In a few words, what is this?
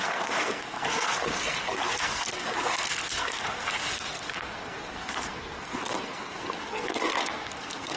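wading, mussel shells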